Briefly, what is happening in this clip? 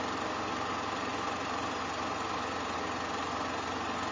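Super 8 film projector running, a steady mechanical whir.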